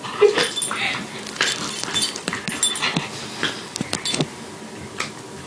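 A puppy playing tug of war with a rope toy, making a few brief soft dog sounds, with scattered sharp clicks and knocks from the play.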